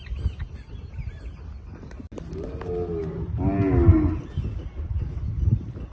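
Gyr cattle lowing: a shorter moo about halfway through, then a longer, louder moo about three and a half seconds in.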